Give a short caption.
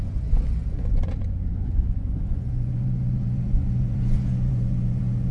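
Chevrolet Silverado's LS-family V8 with an untuned stage 4 camshaft, heard from inside the cab while driving slowly.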